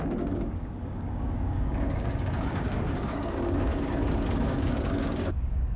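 Wet steel anchor chain hauled in over a boat's metal bow fitting, the links clattering and scraping in two spells, over the low steady hum of the boat's engine. The clatter cuts off suddenly about five seconds in, leaving the engine hum.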